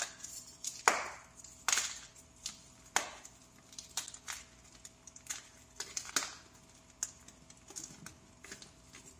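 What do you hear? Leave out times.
Fresh, plain pressed-powder blocks crushed by hand.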